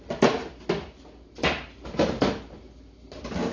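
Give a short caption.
Kitchen clatter.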